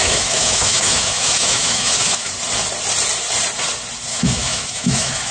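Thin plastic grocery and produce bags rustling and crinkling as they are handled and opened, with two light knocks near the end.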